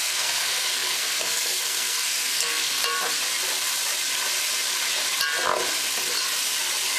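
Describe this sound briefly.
Garlic-ginger paste and bay leaves sizzling steadily in hot oil in an aluminium pot while a metal spoon stirs them.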